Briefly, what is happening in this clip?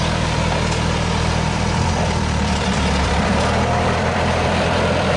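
Diesel engines of a Sumitomo HA60C asphalt paver and a steel-drum road roller running steadily.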